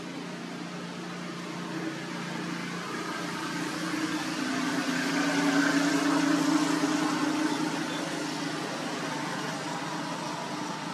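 A steady low motor hum, with a rushing noise that swells to a peak about five and a half to six and a half seconds in and then fades, like a motor vehicle passing at a distance.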